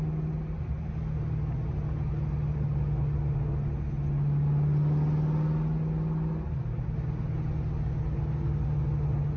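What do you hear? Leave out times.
Car engine heard from inside the cabin while driving: a loud, steady low drone that swells under acceleration a couple of times and drops in pitch between gears.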